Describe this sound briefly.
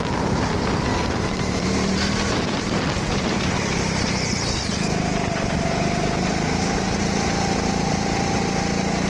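Indoor hire go-kart running at speed, heard onboard with wind noise on the microphone; its pitch rises and falls through the corners and straights.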